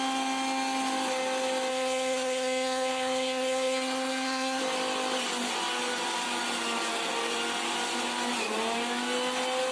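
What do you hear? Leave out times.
Electric centrifugal juicer's motor running with a steady whine while juicing grapes. Its pitch sags briefly and recovers a few times as the grapes are pressed down the feed chute and load the spinning basket.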